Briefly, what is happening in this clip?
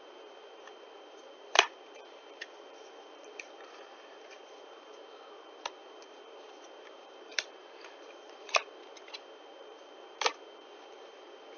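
Playing cards being handled: short, sharp snaps and flicks at irregular intervals as cards are drawn from the hand and put down on the piles.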